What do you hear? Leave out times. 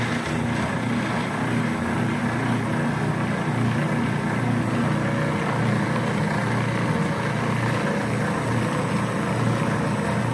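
Wire wheel brush on an old electric motor's shaft spinning against a steel bandsaw-mill blade, scrubbing rust off it: a steady hiss over the motor's hum.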